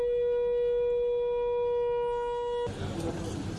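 A conch shell (shankh) blown in one long, steady note, marking the ceremonial opening; it cuts off abruptly about two and a half seconds in, giving way to the noise of the hall.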